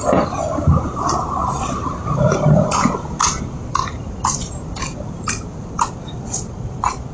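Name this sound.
footsteps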